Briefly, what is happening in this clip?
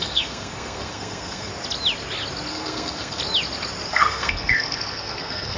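Rural ambience: insects trilling steadily.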